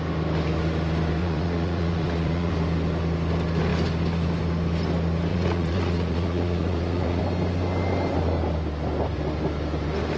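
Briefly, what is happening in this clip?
Side-by-side UTV engine running steadily while driving on a dirt road, heard from inside the cab.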